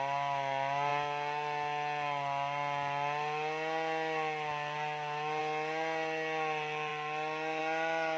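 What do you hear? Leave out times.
Stihl 070 chainsaw, a large two-stroke saw, cutting into a huge sengon log under load.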